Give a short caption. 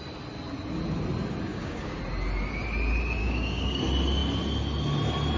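ALCK6150X1500 CNC lathe starting up: a whine rises in pitch and levels off as the machine comes up to speed. A low hum grows beneath it.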